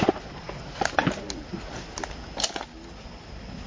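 Footsteps through dry leaf litter and undergrowth: irregular sharp cracks of twigs and crunching leaves, with rustling brush.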